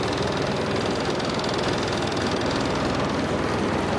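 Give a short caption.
A boat engine idling steadily.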